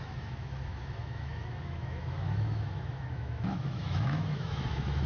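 Off-road vehicle's engine running and revving up and down, with a few knocks about three and a half seconds in.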